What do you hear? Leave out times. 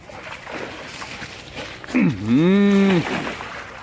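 Dogs splashing into a muddy pond and paddling through the water.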